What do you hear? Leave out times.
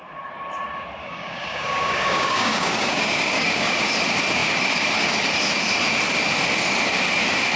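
Tokaido Shinkansen bullet train passing at speed on the elevated line: a rush of wheel and air noise with a steady high whine.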